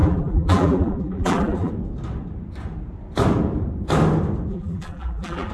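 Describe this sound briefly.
Hammer blows on a torch-cut corrugated steel container panel, knocking it free.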